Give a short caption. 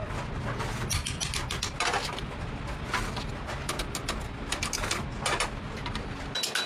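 Light metallic clicks and taps over a low steady hum while a cut-metal basket is handled.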